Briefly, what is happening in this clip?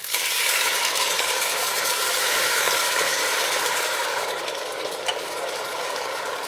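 Vegetable broth ladled into a hot braising pan of seared savoy cabbage rolls: a quieter crackling sizzle in the hot fat.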